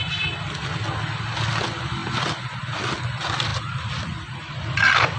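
A trowel and flat scraper working dry cement over a mould tray in a run of short scraping strokes, with one louder scrape about four and a half seconds in. A steady low hum runs underneath.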